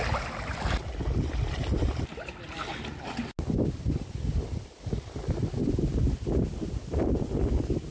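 Wind on a phone microphone by the sea. A steady hiss of wind and water at first, then, after a sudden cut a little over three seconds in, low gusty buffeting.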